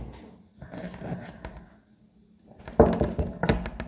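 Knife and fork cutting a pan pizza in a metal baking tray, the cutlery scraping and knocking against the tray in three short bouts, the loudest about three seconds in.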